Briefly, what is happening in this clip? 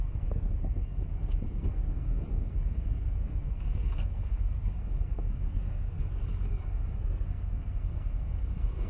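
Steady low rumble of a small boat's engine running, mixed with wind buffeting the microphone and water washing past the hull.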